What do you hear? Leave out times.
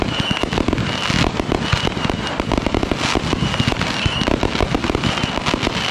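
Consumer aerial firework cake firing a continuous barrage: dense, rapid bangs and pops of shells launching and bursting, with crackle between them. A faint, high, wavering tone sits under the shots.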